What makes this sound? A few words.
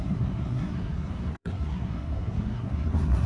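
vehicle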